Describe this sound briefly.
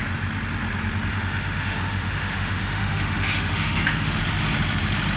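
Turbocharged Kubota tractor diesel engine running steadily.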